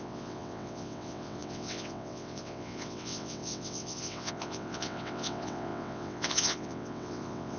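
Gloved hands pressing a vinyl decal onto a steel engine-hoist boom and peeling off its transfer tape: faint, irregular rustling, crinkling and short tearing sounds.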